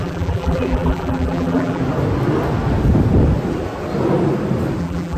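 Rain and wet-street ambience with a loud, uneven low rumble, strongest about three seconds in.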